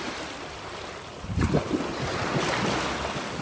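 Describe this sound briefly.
Wind and small waves at a beach shoreline. Low buffeting of wind on the microphone.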